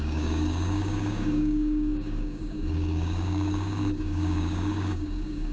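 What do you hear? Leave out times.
John Deere 7530 Premium tractor's six-cylinder diesel engine running under load, hauling a trailer of maize down a rough lane, with a high whine that rises and falls several times and a few knocks and rattles.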